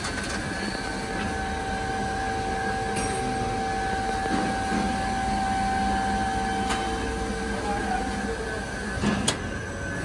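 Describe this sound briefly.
Glass tempering furnace machinery running.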